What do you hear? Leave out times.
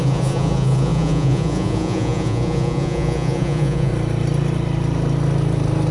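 Honda CG125 motorcycle's single-cylinder four-stroke engine pulling steadily under load up a steep hill, heard from the rider's seat.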